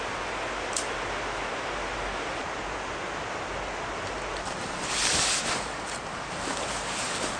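Mountain river rushing steadily, an even wash of water noise. About five seconds in, a louder swell of hiss rises for under a second.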